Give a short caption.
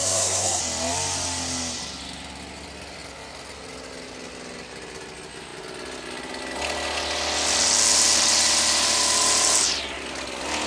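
Gas string trimmer engine running at high revs while trimming grass, its speed and loudness rising and falling as the throttle is worked.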